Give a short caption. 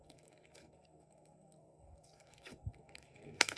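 Glossy slime being squished, pressed and folded by hand, making sticky clicking and crackling pops.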